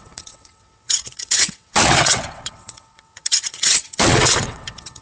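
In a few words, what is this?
shotgun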